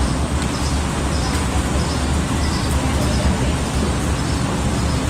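Steady low hum and hiss of arena background noise, with faint, short high chirps repeating about twice a second.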